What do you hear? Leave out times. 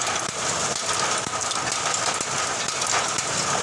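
Cashew nut shelling machine running steadily, with a dense rattle of nuts being cracked and split shells falling out.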